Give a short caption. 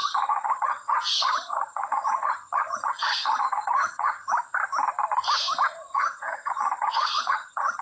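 White-breasted waterhens (ruak-ruak) calling: a fast, unbroken run of harsh repeated notes.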